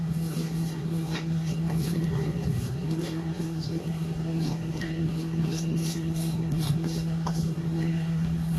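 Silicone spatula spreading a gritty brown sugar and breadcrumb filling over soft bread dough: soft, scratchy scraping strokes, over a steady low hum.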